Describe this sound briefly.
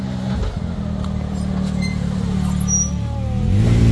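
Can-Am side-by-side's engine running at a low steady speed.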